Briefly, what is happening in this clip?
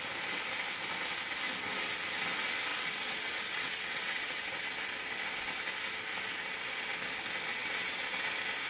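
Stick-welding arc from a 3/32-inch 6010 electrode at 80 A DCEP.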